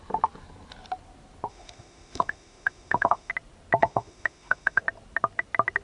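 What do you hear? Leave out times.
Water splashing around a camera as it goes under.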